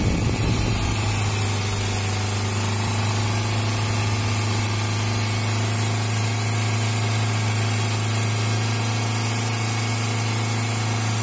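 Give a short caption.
Chevrolet Spark's petrol engine idling steadily.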